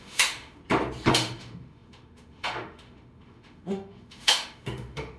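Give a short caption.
Airsoft K1A rifles being taken apart by hand.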